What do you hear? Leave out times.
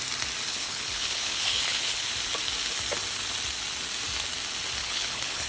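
Beef short ribs sizzling on a hot ridged nonstick grill plate: a steady frying hiss with a few faint pops and crackles.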